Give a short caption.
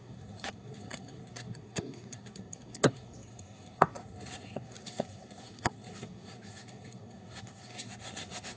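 A table knife sawing and scraping through a thick pizza crust in a metal frying pan.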